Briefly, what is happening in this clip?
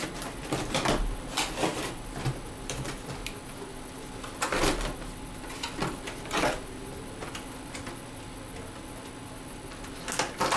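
Cardboard packaging being opened and handled, an inner box and a plastic-wrapped docking station slid out: irregular knocks, taps and rustles.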